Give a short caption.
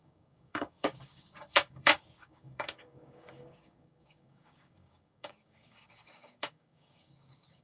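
Wooden workpieces being handled by hand at the bench during gluing: scattered light knocks and taps.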